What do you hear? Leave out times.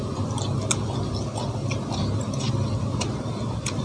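A person chewing a mouthful of som tam close to the microphone.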